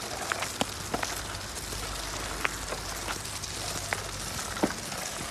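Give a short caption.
Heavy battle ropes slapping and dragging on a dirt ground.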